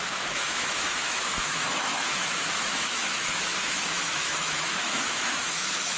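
A steady, even hiss of outdoor ambience, with a plastic bag rustling near the end as it is handled.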